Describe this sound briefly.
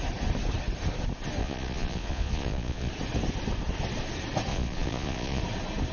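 Poorva Express passenger train running through a station without stopping: a steady loud rumble of wheels on the track, with scattered clacks as the wheels cross rail joints.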